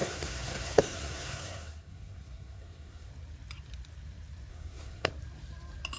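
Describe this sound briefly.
Kitchen cooking sounds: a steady sizzling hiss with a few sharp clinks of a utensil against a pan or dish.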